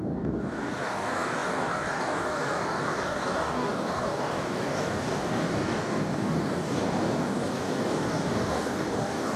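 Steady rushing rumble of a cable car gondola travelling along its cable.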